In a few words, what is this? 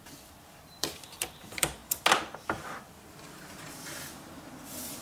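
clicks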